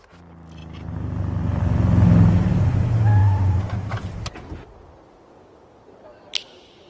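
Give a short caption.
Car engine revving during a burnout, with the loud hiss of spinning tyres.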